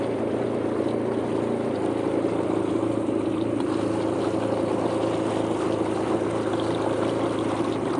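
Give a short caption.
Yamaha jet ski engine running steadily as the watercraft cruises, a constant engine tone with the rush of water along the hull.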